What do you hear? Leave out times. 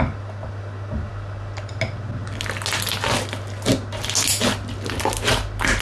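Slime being stirred with a plastic spatula in a glass bowl: soft, sticky clicks and pops.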